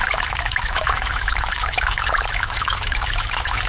Vyžuonos, Lithuania, streamlet and distant traffic
you cannot hide from the traffic lows...